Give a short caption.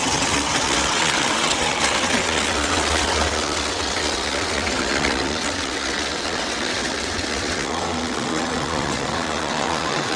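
JEP O-gauge tinplate electric model locomotive running on three-rail track.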